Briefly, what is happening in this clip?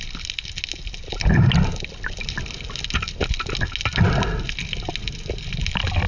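Underwater sound picked up by a submerged camera.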